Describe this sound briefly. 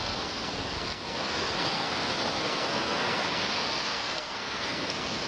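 Black Sea surf: waves breaking and washing up the shore in a steady rush.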